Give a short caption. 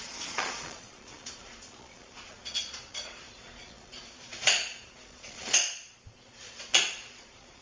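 A kitchen knife clinking against a plate as an onion is cut on it.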